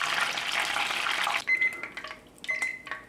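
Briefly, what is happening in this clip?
A breaded beef croquette deep-frying in hot oil at 180 °C.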